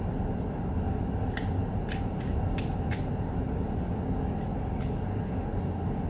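Crisp little snaps and tears of a fresh Reaper x Scotch Bonnet pepper pod being pried apart by hand as its cut cap pops off. There are five quick clicks about one and a half to three and a half seconds in, over a steady low room rumble.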